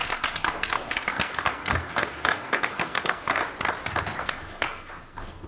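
Audience applauding: many hands clapping at once, starting abruptly and tapering off near the end.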